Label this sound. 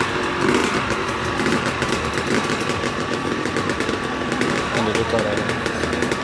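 motorcycle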